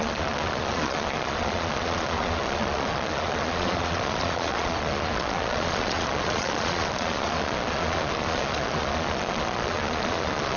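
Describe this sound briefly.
A wide river rushing over shallow rapids: a steady, even rush of water.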